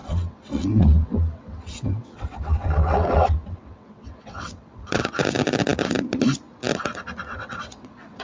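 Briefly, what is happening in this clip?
Pastel scratching across gesso-coated watercolour paper in irregular strokes, with a few dull thumps among them.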